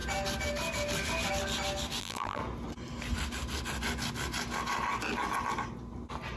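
Long kitchen knife sawing through lemons on a plastic cutting board: repeated back-and-forth rubbing strokes of the blade through peel and flesh, scraping on the board, in several spells.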